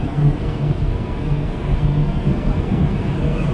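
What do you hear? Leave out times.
Steady low engine rumble with a hum, holding an even level throughout.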